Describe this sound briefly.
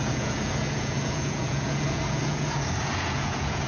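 1949 Oldsmobile Rocket 88's V8 engine running steadily as the car is driven.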